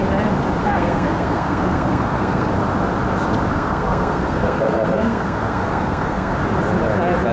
Berlin: Vermessungspunkt Maybachufer / Bürknerstraße - Klangvermessung Kreuzkölln ::: 09.11.2012 ::: 02:27
Berlin, Germany, November 2012